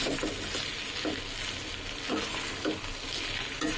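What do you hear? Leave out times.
Perforated metal spatula scraping and knocking against a stainless steel pan in irregular strokes while tossing boiled pasta with fried onions, over a light sizzle from the pan.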